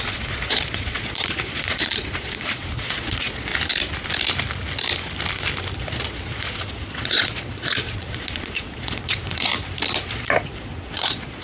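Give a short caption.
Scissors snipping strands of tinsel, a long, uneven run of short, crisp snips with the crinkle of the cut tinsel.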